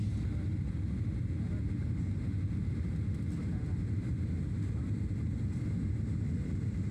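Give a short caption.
Steady low rumble of jet engines and airflow, heard inside the cabin of a Boeing 737 airliner on final approach, just above the runway.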